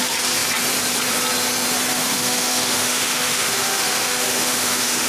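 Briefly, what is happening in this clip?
Steady foundry noise as molten iron is tapped from a tilted induction furnace into a casting ladle.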